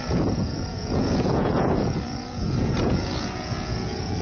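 Saito 1.25 single-cylinder four-stroke glow engine of an RC Midwest Citabria running in flight high overhead, with a steady drone heard at a distance. Wind rumbles on the microphone underneath.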